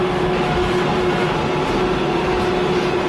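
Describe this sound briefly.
Case W20E wheel loader's diesel engine running steadily under load as the machine works, heard from the operator's cab.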